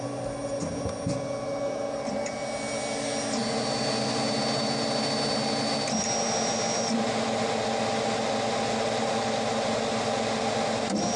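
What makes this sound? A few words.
3D printer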